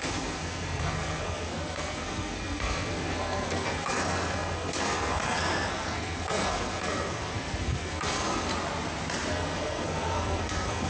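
Badminton rackets hitting a shuttlecock back and forth in a doubles rally: a dozen or so sharp hits, spaced irregularly, over a steady low hum.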